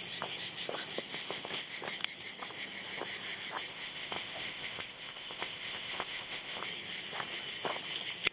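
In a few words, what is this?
cicadas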